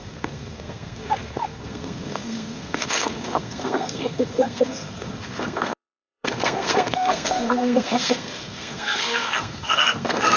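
Kalimero broiler chickens clucking in short, scattered calls, with a few light clicks. The sound drops out for about half a second a little past the middle.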